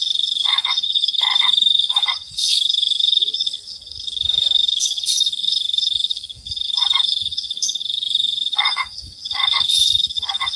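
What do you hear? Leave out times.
Night chorus of calling animals.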